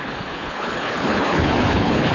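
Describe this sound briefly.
Small waves breaking and washing up the sand at the water's edge.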